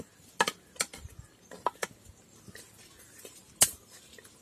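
Ladle stirring thick curry in a cooking pot, with a few scattered knocks and scrapes of the ladle against the pot; the loudest is a sharp knock near the end as the ladle is lifted out.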